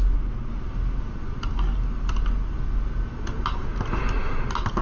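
Scattered sharp clicks of a computer mouse picking points in a drawing program, about a dozen of them, several in quick pairs. A faint steady low hum runs underneath.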